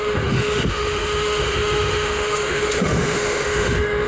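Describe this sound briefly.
Lada Niva 4x4 engine running as the car creeps into a shallow stream.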